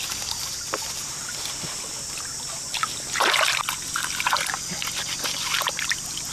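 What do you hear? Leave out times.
Stream water splashing and sloshing around hands as food is rinsed in it. The splashing comes in short, irregular spells over a steady high hiss.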